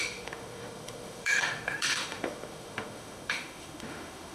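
Metal spoon clinking against a small bowl as flour is spooned out, a sharp clink at the start and then a run of lighter clinks about every half second.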